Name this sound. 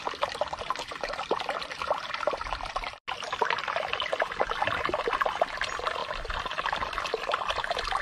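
stream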